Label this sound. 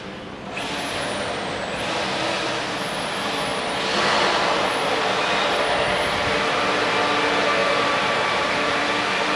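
machinery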